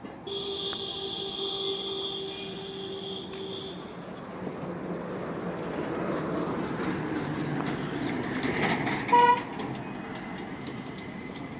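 A horn sounds steadily for about three and a half seconds, then a rushing noise builds for several seconds and ends in a short, loud beep.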